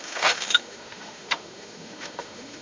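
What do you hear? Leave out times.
Pneumatic ratchet run in short bursts, a hissing, clattering whir, spinning the blade fasteners off a riding mower's deck, with light metal clinks between the bursts.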